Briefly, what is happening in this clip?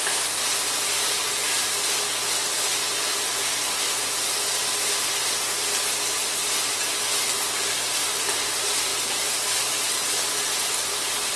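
Parsley and dried tofu stir-frying in hot oil in a pot: a steady sizzle, with a few light clicks as the food is stirred.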